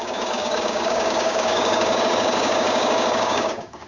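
Bernina sewing machine stitching a seam through two layers of fabric squares laid right sides together. The stitching picks up speed over the first second or so, runs steadily at a fast, even rate, then stops near the end.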